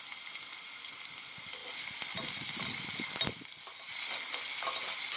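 Chopped onions sizzling in hot oil in a pressure cooker, a steady high hiss. From about two seconds in a wooden spatula stirs them, scraping against the pot, with a sharp tap partway through.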